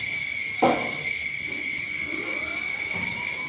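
Steady, high-pitched trill of crickets, with one sharp knock about half a second in and a faint rising whine in the second half.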